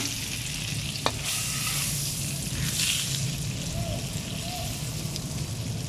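Butter melting and sizzling in a hot pan with a little olive oil, bubbling steadily as a spatula pushes it around. A couple of light clicks about half a second and a second in.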